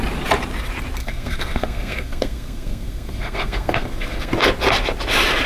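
Light, scattered clicks and rubbing of a metal tubular lock pick being pulled out of its plastic case and handled, with a cluster of clicks about three and a half to four and a half seconds in.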